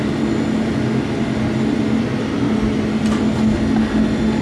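Steady low hum over even background noise, with one faint click about three seconds in.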